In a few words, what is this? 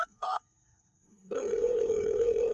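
telephone tones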